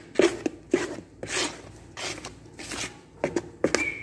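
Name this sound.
wooden spoon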